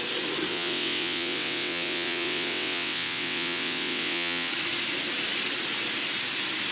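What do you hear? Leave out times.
N gauge model train running along the track, a steady hissing whir of motor and wheels.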